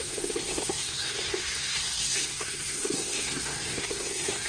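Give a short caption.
Salon shampoo-bowl shower head spraying water through wet hair and into the basin, a steady rush of running water that briefly dips a couple of times.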